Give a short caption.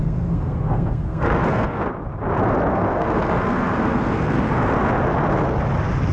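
Wind buffeting the microphone of a camera on a selfie stick, carried along by a tandem paraglider in flight.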